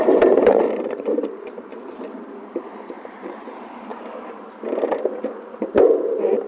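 Ride noise from a bicycle with a handlebar camera: tyre and wind rumble, with sharp knocks as it goes over bumps in the road. There are two knocks about half a second in and two more near the end.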